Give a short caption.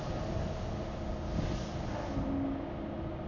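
A steady low rumble with a faint hum running through it.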